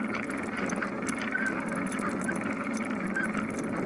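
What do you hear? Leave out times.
Steady rolling and wind noise of a bicycle ridden over pavement, picked up by a camera mounted on the bike, with scattered small clicks and rattles.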